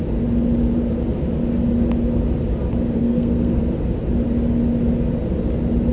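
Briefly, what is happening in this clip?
Inside the cabin of an Airbus A320-family airliner taxiing: a steady low engine and rolling rumble.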